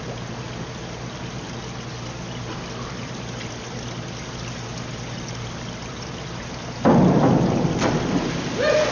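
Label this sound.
pool water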